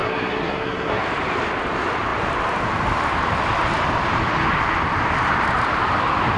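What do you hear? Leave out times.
Boeing 777-200ER's twin turbofan engines on final approach as the jet passes close by. A whine that wavers up and down in pitch rides over the broad engine noise.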